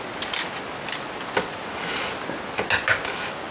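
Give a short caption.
Plastic megaminx being turned by hand.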